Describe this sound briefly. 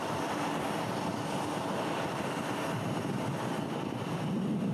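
Jet airliner engines running steadily: a continuous rushing noise with a steady whine held over it.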